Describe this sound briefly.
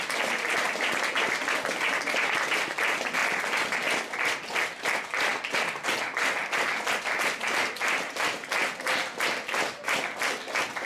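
Theatre audience applauding a curtain call.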